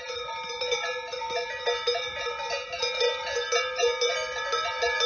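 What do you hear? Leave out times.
Cowbells on a small herd of cows clanking and ringing continuously as the cows walk past.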